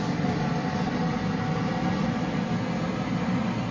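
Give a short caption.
Portable bottled-gas burner running steadily under a frying pan of sunflower oil as it heats, a low even flame noise.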